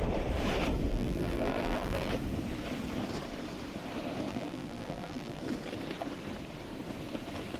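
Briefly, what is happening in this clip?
Wind buffeting a GoPro's microphone during a snowboard run, with the hiss and scrape of the board sliding over packed snow.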